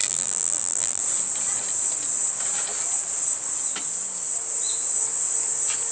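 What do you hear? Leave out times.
Steady high-pitched chorus of chirring insects.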